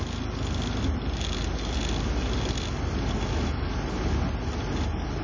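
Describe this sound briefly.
Moskvitch 412's four-cylinder engine running, with tyre and road noise, heard from inside the cabin while driving at a steady speed.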